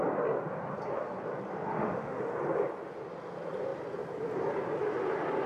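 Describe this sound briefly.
A Sukhoi fighter jet flying overhead, its engines making loud, continuous jet noise that swells and eases as the aircraft manoeuvres.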